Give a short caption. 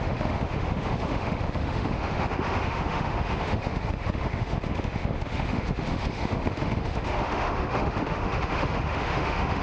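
Motorcycle cruising at highway speed: a steady rush of wind over the microphone mixed with engine and road noise, unchanging throughout.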